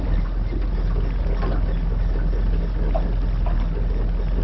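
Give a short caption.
Small boat's outboard motor idling steadily.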